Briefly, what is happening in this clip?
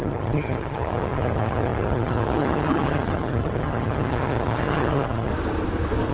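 Wind buffeting the microphone over the steady wash of a rough sea.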